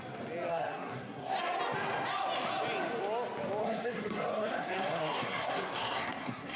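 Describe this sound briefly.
Basketball bouncing on a hardwood-style gym floor during play, with sharp thuds scattered through, amid voices of players and spectators in the hall.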